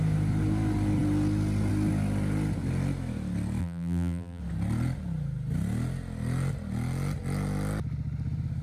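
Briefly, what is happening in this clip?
Polaris Sportsman XP 1000 quad ATV engine revving hard again and again as it churns through mud.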